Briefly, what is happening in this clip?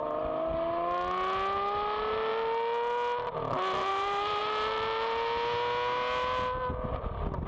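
Aston Martin V12 Vantage S's 5.9-litre V12, tuned to nearly 700 bhp, heard from the rear as the car is driven: the engine note rises and falls with the throttle.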